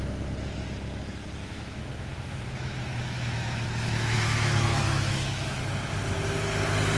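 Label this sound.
passing vehicle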